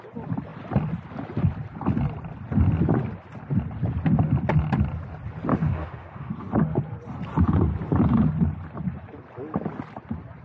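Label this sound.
water lapping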